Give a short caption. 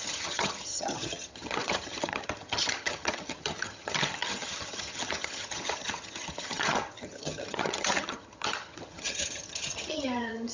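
Paper gift bags, tissue paper and candy packaging rustling and crinkling as they are handled, with irregular crackles and a few light knocks on the table.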